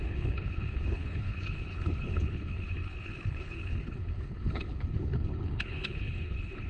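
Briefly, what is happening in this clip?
Wind on the microphone and tyre rumble from a bicycle rolling along a concrete path.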